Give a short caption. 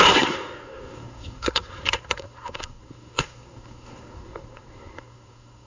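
Benjamin Bulldog .357 big-bore pre-charged pneumatic air rifle.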